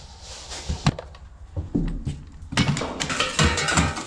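Hands rummaging through a plastic storage tote of tools and bags: items knocking and clattering against each other and the tote, with a sharp knock about a second in and the busiest clatter and rustling in the second half.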